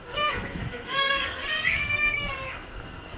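A young child's high-pitched vocal squeal: a short call just under half a second in, then a longer drawn-out one lasting about a second and a half.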